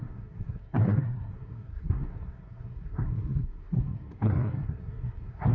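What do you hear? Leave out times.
German artillery fire on a 1944 field recording.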